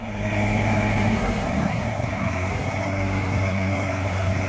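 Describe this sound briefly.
Ammann AV20-2 tandem roller's diesel engine running.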